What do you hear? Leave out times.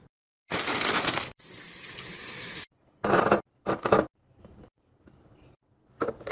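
Items being handled and set down during restocking and organizing.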